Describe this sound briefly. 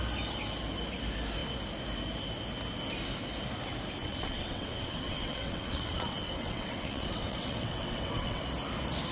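Steady high-pitched drone of insects.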